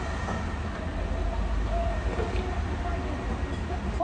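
Steady low rumble of room noise in an eatery, with faint voices in the background.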